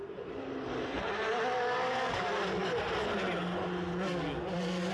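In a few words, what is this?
rally car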